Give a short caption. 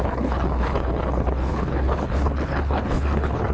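Dive boat's engines running under way, a steady low drone, with wind rushing over the microphone and the hiss of churning water from the boat's wake.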